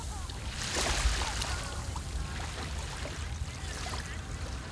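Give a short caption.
Beach ambience: wind rumbling on the microphone over small waves lapping at the shore, with faint distant voices.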